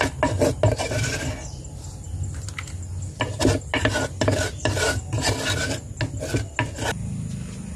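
Pestle grinding and striking in a mortar: a run of sharp scraping strokes in two bursts with a pause of about two seconds between, stopping about six and a half seconds in.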